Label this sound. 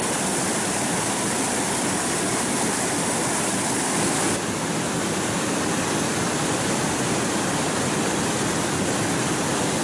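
stream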